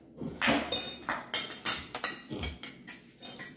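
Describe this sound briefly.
Forks and spoons clinking irregularly against ceramic plates and bowls, some strikes ringing briefly, mixed with knocks of a knife slicing on a wooden cutting board.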